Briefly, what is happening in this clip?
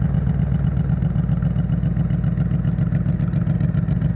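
A model radial engine on a large RC biplane, hand-started by flipping the propeller, catches almost at once and settles into a steady idle with the propeller turning.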